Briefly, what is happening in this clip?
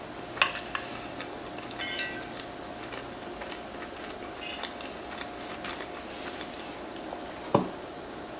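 Close-miked chewing of pasta, with a few sharp clinks of a metal fork against an enamelled pan.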